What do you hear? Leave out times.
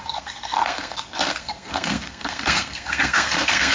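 Hard crushed ice being bitten and chewed: a rapid, irregular run of sharp crunches and cracks.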